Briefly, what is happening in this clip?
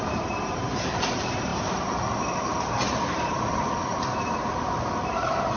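A vertical lathe cutting a large steel gear blank: steady machine noise with a thin whine from the cut, and scattered sharp clicks as metal chips fall.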